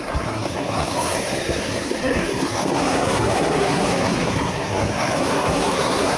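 Small sea waves washing and splashing over the rocks of a breakwater, swelling about halfway through and then easing.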